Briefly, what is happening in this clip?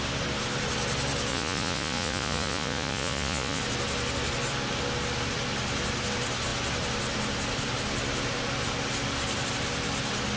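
Hand sanding of primer on a plastic model hood with a sanding sponge: continuous abrasive rubbing strokes across the primed surface, with a steady low hum underneath.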